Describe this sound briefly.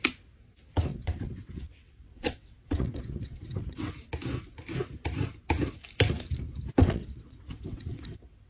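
Palette knife mixing thick paint on a palette and spreading it on paper: faint, irregular scrapes and clicks of the blade.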